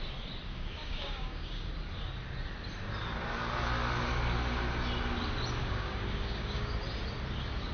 Guangfu Rd., Central Dist., Taichung City - Bird shop
Bird shop, Traffic sound
Central District, Taichung City, Taiwan